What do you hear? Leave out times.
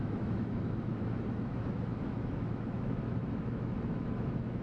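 Steady road noise and engine hum inside a moving car's cabin, a low, even rumble that does not change.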